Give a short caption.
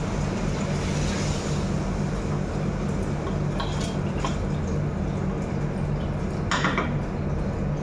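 Hot water poured from an electric kettle into a large stainless steel pot of rice, with several sharp metal clinks of kettle and pot.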